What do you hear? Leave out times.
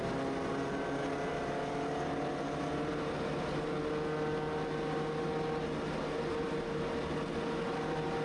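Race car's four-cylinder engine heard from inside the cabin, running steadily at part throttle at safety-car pace, its pitch drifting gently up and down with small throttle changes.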